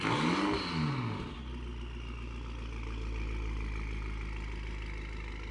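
BMW M5 Competition's twin-turbo V8, breathing through a full M Performance titanium exhaust and aftermarket downpipes, blipped once: a sharp bark, then the revs climb and fall back. It then settles into a steady idle.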